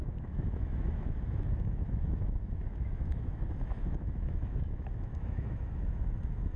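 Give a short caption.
Airflow in paraglider flight buffeting the camera's microphone: a steady low rumble of wind noise.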